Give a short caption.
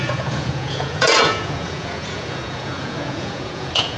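Aluminium cooking pot and its lid clanking: a ringing clatter.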